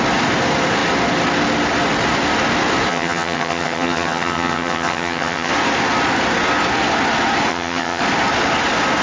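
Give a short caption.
Car wash dryer blowers running, a loud, steady rush of air with a thin whine.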